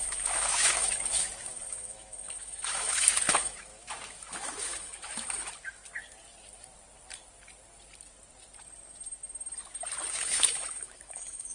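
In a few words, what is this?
water splashing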